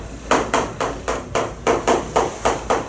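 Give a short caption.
Chalk tapping and scratching on a chalkboard as an equation is written.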